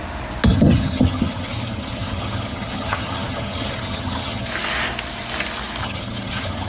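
A plastic-gloved hand squishing and mixing raw shell-on shrimp in an oily blended garlic-and-onion marinade in a plastic bowl: a soft, steady wet squelching. A sharp knock about half a second in, followed by a couple of lighter clicks.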